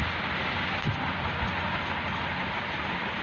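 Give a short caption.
Steady rushing background noise with the rustle of crumpled paper banknotes being unfolded and sorted by hand.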